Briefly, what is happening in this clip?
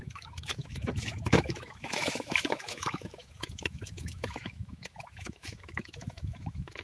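Wet gill net being hauled by hand over the side of a small outrigger boat: water dripping and trickling off the mesh, with irregular clicks and knocks of the net and its floats against the hull.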